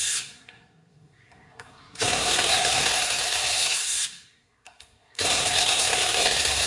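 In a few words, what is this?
impact driver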